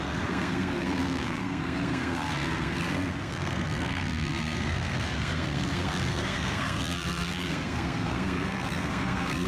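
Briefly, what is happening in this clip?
Motocross dirt bike engines racing around a track, revving and whining as they pass.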